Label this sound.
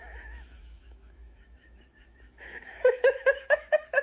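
laughter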